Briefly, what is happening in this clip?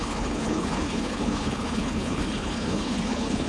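Steady street traffic: cars and trucks passing on a city road.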